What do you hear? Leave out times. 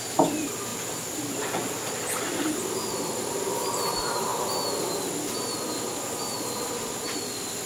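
Howler monkeys roaring in long swelling waves that rise and fade several times. Beneath and above them run a steady high insect whine and runs of short, high, evenly repeated chirps, with a few sharp clicks.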